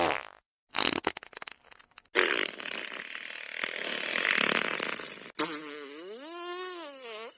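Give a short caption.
A run of fart sounds, one after another: a long noisy blast, a short one, a stretch of short sputtering pops, and another long blast.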